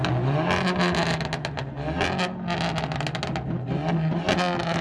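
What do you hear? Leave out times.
A car engine being revved over and over in place.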